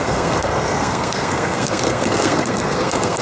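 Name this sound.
ambient noise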